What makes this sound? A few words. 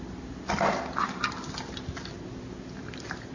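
dog chewing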